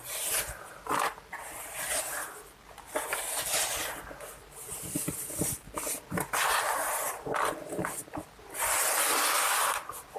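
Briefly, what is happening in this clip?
Sand and cement mix being crumbled and sifted by hand in a plastic tub: irregular gritty rustles and trickles as it falls through the fingers, with crunches of clumps breaking.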